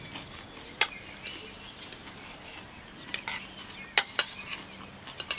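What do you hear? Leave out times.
Metal fork and spoon clinking and scraping on a plate while eating, in sharp irregular clicks, with birds chirping in the background.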